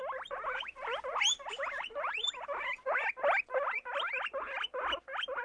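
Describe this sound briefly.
A series of animal calls in three parts: a fast, chattering run of short chirps.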